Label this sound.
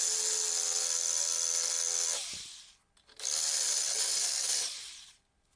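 electric drill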